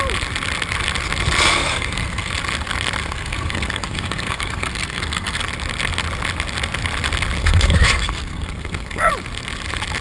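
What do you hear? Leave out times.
Snowboard sliding through fresh powder snow: a steady hiss, with a few knocks.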